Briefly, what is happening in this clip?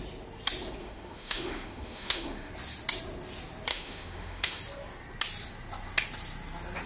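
Knife strokes slicing the hide away from a hanging goat carcass as it is pulled down.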